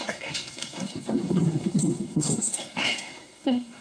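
A pug on carpeted stairs: a run of irregular soft thumps and short dog noises for about three seconds, then one brief sound near the end.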